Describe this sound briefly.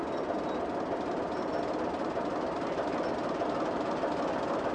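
A ČSD class T435 'Hektor' diesel locomotive passing close at slow speed with goods wagons rolling behind it, its engine running steadily.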